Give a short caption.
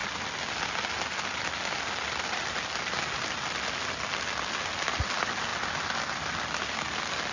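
Heavy rain falling on a tent, a steady hiss of drops on the fabric.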